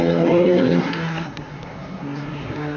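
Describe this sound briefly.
Rally cars driven flat out on gravel, engines held high in the revs with sudden pitch jumps at gear changes, and a hiss of gravel and tyres as they pass.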